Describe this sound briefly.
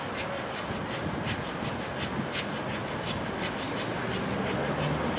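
LMS Royal Scot class steam locomotive 46100 and its coaches moving slowly through the station. There is a steady run of short sharp wheel clicks over the rail joints and points.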